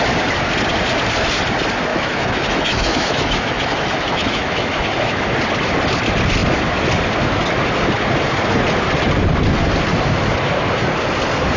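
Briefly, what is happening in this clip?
Hail and heavy rain pelting down in high winds, a loud, steady, dense hiss.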